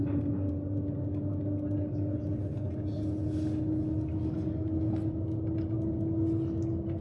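Shanghai Maglev train in motion, heard inside the passenger cabin: a steady whine that slowly rises in pitch over a constant low rumble.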